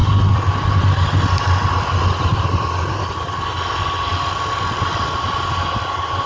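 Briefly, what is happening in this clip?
Fendt Vario 720 tractor's diesel engine running under load while mowing grass with its front and trailed mowers.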